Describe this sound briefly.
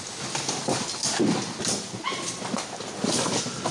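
Paddling a canoe.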